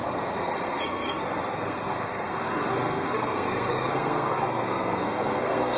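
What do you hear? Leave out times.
Street traffic of motorcycles, auto-rickshaws and cars running past, with a few short horn toots.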